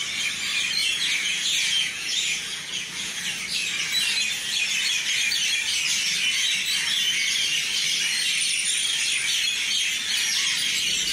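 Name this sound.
birds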